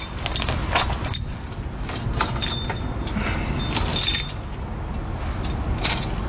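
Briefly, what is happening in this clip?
Heavy metal chain and fittings clinking and rattling as they are handled, in many short irregular clinks over a steady low rumble.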